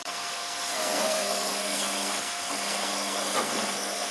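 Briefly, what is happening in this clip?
Table saw running, its motor humming steadily while wooden boards are ripped lengthwise against the fence. The cutting noise swells in about four passes and drops back to the motor's hum in short gaps between them.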